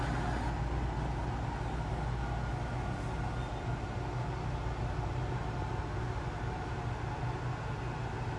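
Steady low mechanical hum inside an enclosed gondola of La Grande Roue de Montréal Ferris wheel.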